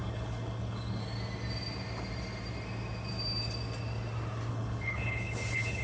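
Hankyu commuter train running in the Sakaisuji Line subway tunnel, heard from inside the car: a steady low running hum with high-pitched wheel squeal on a curve. The squeal sits high for a few seconds, then drops to a lower pair of tones about four and a half seconds in, with a short knock just before the end.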